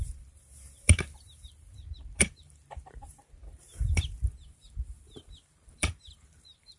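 Domestic chickens clucking, with faint, frequent high peeps from chicks. A few sharp clicks are scattered through it, and there is low rumbling near the start and around the middle.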